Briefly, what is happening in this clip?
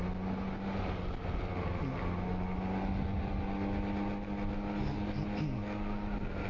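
Honda Dio 27 scooter's small two-stroke engine running as it is ridden, a steady engine note over wind and road rumble.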